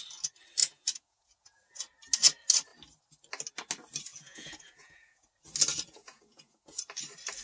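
Small metal nut and washer being threaded by hand onto an inverter's negative battery terminal stud, with the cable lug clicking against it: irregular light metallic clicks and rattles.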